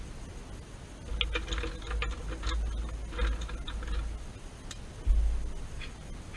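Felt-tip markers clicking and rattling against each other and the tin box as a hand rummages through them, followed by one dull thump about halfway through and a few faint ticks.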